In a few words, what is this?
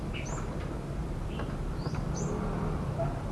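tailorbird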